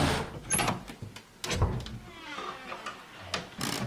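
A wooden door being handled and opened: a few clicks and knocks, and a wavering creak about halfway through.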